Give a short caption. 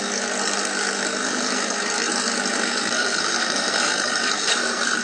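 Scroll saw running steadily, its fine blade cutting curves in a block of wood.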